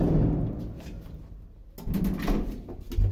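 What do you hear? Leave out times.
A series of knocks and clunks from the car of an old ZUD elevator.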